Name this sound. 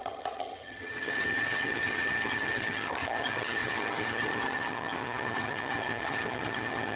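sand mixer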